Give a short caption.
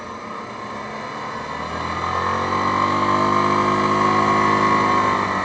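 Yamaha Grizzly 550 ATV engine running while riding on the road.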